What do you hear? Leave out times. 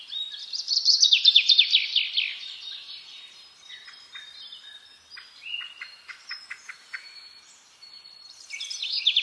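A songbird singing.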